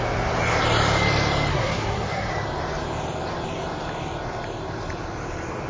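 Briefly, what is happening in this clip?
Small motorbike engines running as they pass and approach along a road.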